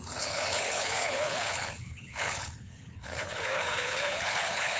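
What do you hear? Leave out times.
MN99S 1:12 scale RC crawler's electric motor and gearbox whining in several spurts as the throttle is blipped on and off, the pitch wavering up and down with the throttle, with short pauses between spurts.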